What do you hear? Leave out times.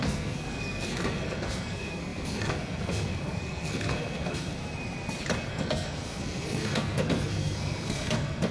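SPA-320 roll-fed screen printing machine and its UV curing unit running.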